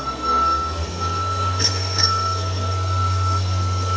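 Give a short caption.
Overhead hangar crane's hoist motor running with a steady low hum, over a thin high whine.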